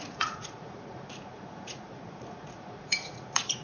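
Metal spoon clicking and scraping against a glass bowl and a glass terrine dish as meat sauce is scooped and pressed down: a few scattered light clinks, then a sharper cluster of three about three seconds in.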